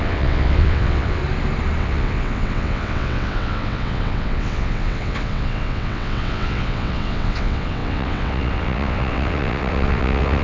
Zhongzheng Rd., Changhua - walk in the Street
Traffic Noise, Passing homes and shops, Binaural recordings, Zoom H4n+ Soundman OKM II
Changhua City, Changhua County, Taiwan, 8 October 2013